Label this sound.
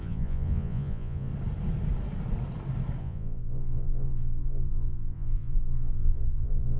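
boat engine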